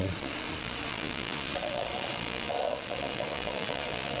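Stuffed masala puri deep-frying in hot oil in a steel kadhai: a steady sizzle of bubbling oil.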